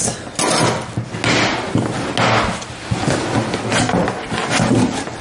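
A package being handled and opened by hand: rustling of packaging with a string of sharp knocks and taps.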